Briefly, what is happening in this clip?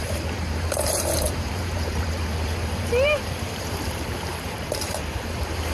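A short metal spade digging into a rocky, gravelly clam beach, with scattered sharp knocks and scrapes as the blade strikes stones.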